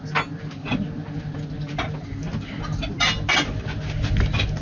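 Small clicks and ticks of hands handling fishing tackle, fitting a side lead onto the line, with two louder crackling clicks about three seconds in.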